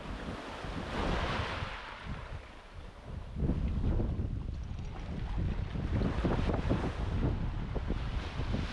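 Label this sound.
waves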